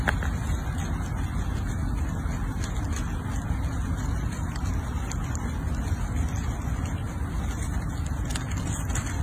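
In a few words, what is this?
leaf rustling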